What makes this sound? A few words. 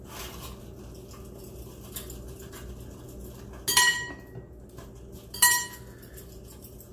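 jewelry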